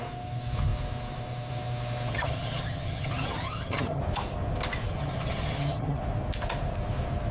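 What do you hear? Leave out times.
Whirring of small motors in a robotic mechanism: a steady hum under irregular sharp clicks and ticks, with a few brief hissing sweeps.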